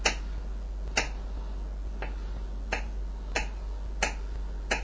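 A kitchen knife chopping a thin rope of stiff dough into small pieces. Each cut ends in a sharp tap of the blade on the board, about eight in all, a little over one a second and not quite evenly spaced.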